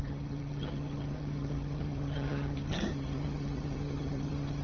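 Steady low electrical hum of room tone, with a single computer mouse click about three seconds in.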